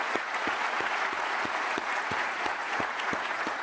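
Audience applauding steadily, with many single claps standing out, thinning slightly near the end.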